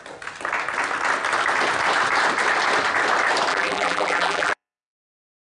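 Audience applauding at the end of a talk: many hands clapping, swelling within the first second and then holding steady, until the sound cuts off abruptly to dead silence near the end.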